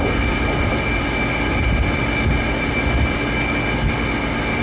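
A steady machine hum with a high, constant whine above it, and a few soft low bumps about two seconds in and again near four seconds.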